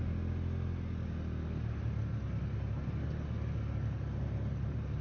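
UTV engine running as it drives along a dirt track, heard from inside the cab. Its note rises a little about one and a half seconds in.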